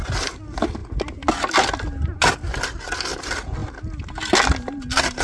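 Digging in stony soil by hand: a shovel scraping and rocks clattering as they are loaded into a basin, a string of sharp knocks.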